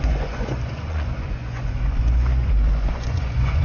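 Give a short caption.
Jeep Wrangler Unlimited engine running at low revs as it crawls over rocks in a creek bed, the throttle rising and falling.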